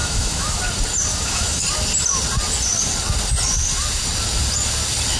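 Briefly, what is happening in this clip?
Wild birds calling in the dawn chorus: many short, high chirps scattered throughout, with some lower calls among them. Underneath runs a steady low rumble with a few soft thumps.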